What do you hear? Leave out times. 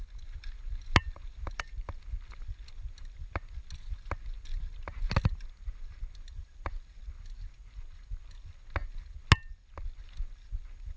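Norco Shore 2 full-suspension downhill mountain bike ridden down a rough forest trail: a constant low rumble of tyres and wind, broken by frequent sharp knocks and rattles from the bike over bumps.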